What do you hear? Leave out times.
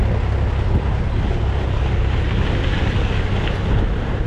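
Wind rushing over the microphone of a bike-mounted camera, with mountain bike tyres rolling on a dirt road. The noise runs steadily.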